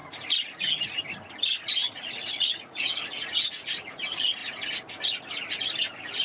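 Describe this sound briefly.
Small parakeets chirping softly.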